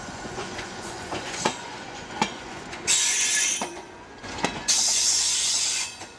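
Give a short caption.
Passenger train cars rolling past close by, their wheels clicking and clacking over rail joints.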